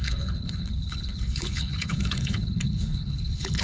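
Spinning fishing reel being handled and cranked, giving light irregular clicks over a steady low rumble, with a faint steady high tone throughout.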